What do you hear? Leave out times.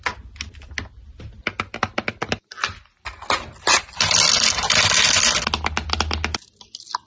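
Candy and chocolate wrappers being torn open and crinkled by hand, in a few spells of rustling with quiet gaps between them. Small clicks and taps come in between, as sweets are set down on a wooden board.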